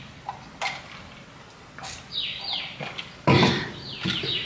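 A bird calls in pairs of short falling whistles, about three times. About three and a half seconds in comes a sharp knock as a drinking glass is set down on the kitchen counter, with a few lighter clicks around it.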